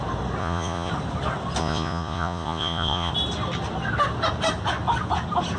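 Fowl clucking in short, rapid calls from about halfway in, over a steady low background hum.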